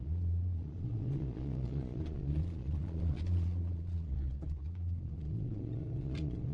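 Vehicle engine revving hard under load while towing a 34-foot trailer on slick, soft ground. The pitch climbs about half a second in, drops around the middle, then climbs again and falls near the end, as the driver gives it throttle to keep moving.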